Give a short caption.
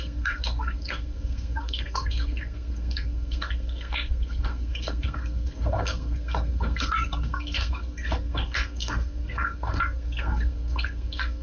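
A cat pawing at shallow bathwater in a tub.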